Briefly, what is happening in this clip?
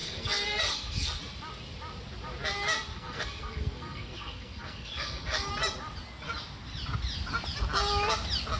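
Canada geese honking, many short calls one after another.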